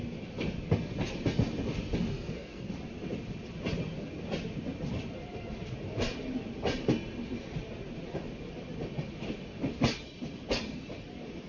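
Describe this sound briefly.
Passenger train's coach wheels clattering over rail joints and points.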